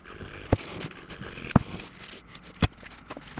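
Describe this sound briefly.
Screwdriver blade scraping surface rust off the steel chip breaker of a Stanley hand plane.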